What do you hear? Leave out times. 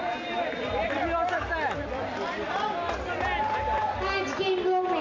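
Several people talking and calling over one another: the chatter of players and onlookers around a cricket pitch.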